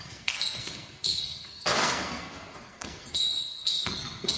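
A series of thuds roughly a second apart, each trailing off in an echo, with short high squeaks between them; the loudest and longest comes about two seconds in.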